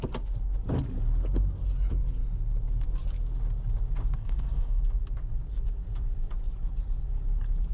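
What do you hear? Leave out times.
Car driving, with a steady low rumble of engine and road. Scattered sharp knocks and clicks come in a few clusters early on.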